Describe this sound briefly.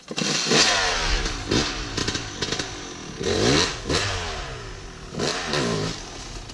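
Dirt bike engine revving hard.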